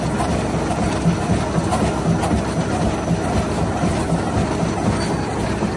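ShengBaoTe SBT-620 rag and fibre cutting machine running, with fabric scraps riding its conveyor into the cutter: a steady, dense mechanical clatter.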